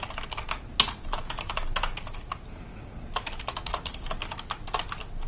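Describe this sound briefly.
Computer keyboard being typed on: irregular runs of quick keystroke clicks with short pauses between them.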